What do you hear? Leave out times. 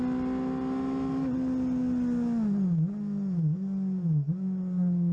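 Sport motorcycle engine heard from onboard at racing speed, revs climbing as it accelerates and falling away into corners.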